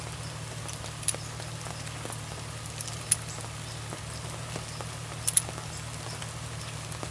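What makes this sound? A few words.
revolver loading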